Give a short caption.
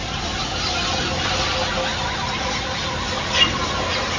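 Steady running noise of milking-shed machinery with a faint constant hum.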